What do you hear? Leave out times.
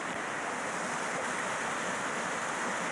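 Rushing water of a mountain stream cascading down waterfalls in a rocky gorge: a steady, dense rush whose tone changes abruptly a few times.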